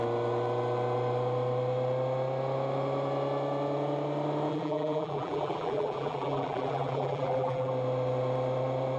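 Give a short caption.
A motor vehicle's engine running steadily.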